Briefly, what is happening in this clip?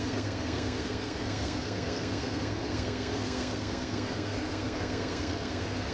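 Cab of a CFR 060-DA (LDE2100) diesel-electric locomotive under way: its Sulzer diesel engine running steadily with a constant low hum, over the rumble of wheels on rail.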